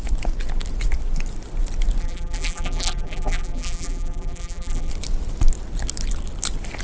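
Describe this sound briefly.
White Pomeranian biting and chewing a piece of cooked beef held out to it, close to the microphone: a steady run of quick, sharp chomps and clicks.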